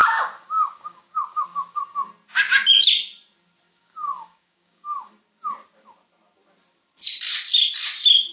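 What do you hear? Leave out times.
A caged drongo singing.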